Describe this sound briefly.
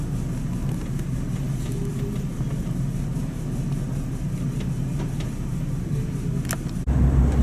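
Steady low hum of a large ferry's engines and machinery, heard inside the ship.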